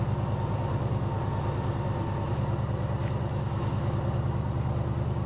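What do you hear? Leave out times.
Airboat engine and propeller running at a steady pitch while the boat moves along the channel.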